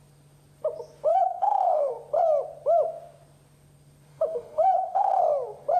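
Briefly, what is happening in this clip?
Spotted dove cooing: two phrases of four or five rising-and-falling coo notes each, with a short pause between them.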